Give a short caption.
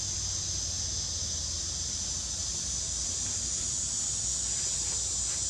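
Steady, high-pitched drone of a forest insect chorus, with a low rumble underneath.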